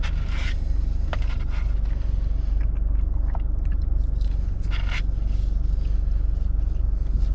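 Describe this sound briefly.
Scraping and rustling handling noises as a gozleme flatbread is picked up and torn apart, in a few short bursts, over a steady low rumble inside a car.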